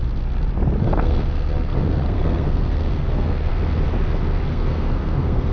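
Motorcycle riding at steady speed: wind rushing over the camera microphone with the engine running underneath.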